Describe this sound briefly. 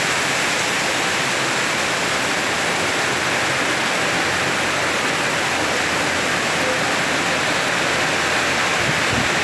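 Heavy rain pouring down, a loud, even hiss that holds steady throughout.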